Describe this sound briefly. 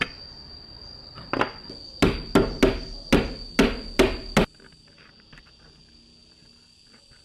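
Metal clicking and scraping of pliers working loose the rusty crank and shaft of a vintage hand coffee grinder.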